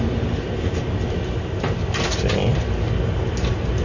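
Soft handling noises as jam-filled cake halves are picked up and pressed together over a lined metal baking sheet: a few faint clicks and one brief louder sound a little past halfway, over a steady low hum.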